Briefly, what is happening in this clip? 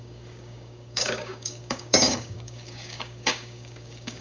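Wooden chopsticks tossing oiled soba noodles in a plastic colander.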